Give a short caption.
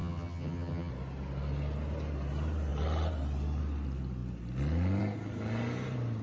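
Off-road 4x4 SUV engine pulling hard under load through a rutted dirt section.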